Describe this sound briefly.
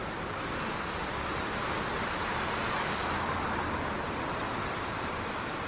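City road traffic: cars, vans and double-decker buses running and moving slowly through a junction. Under the steady noise, a low engine hum from a nearby vehicle swells and fades several times.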